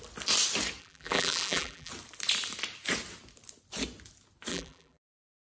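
Glossy slime being squeezed and pressed by hand: a run of about eight wet squishes and crackles that stops abruptly about four and a half seconds in.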